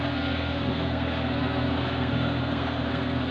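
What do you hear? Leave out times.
Massey Ferguson 9500 tractor engine driving a clay-mixing machine.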